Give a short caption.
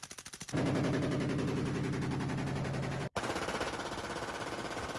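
Full-auto gunfire from several guns in turn.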